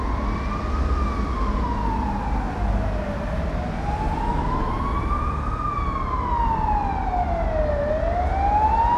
Brussels, Avenue Brugmann, Ambulance and tram 92 afterwards.